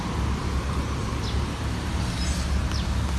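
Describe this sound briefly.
Outdoor ambience: a steady low rumble with short, high chirps scattered through it.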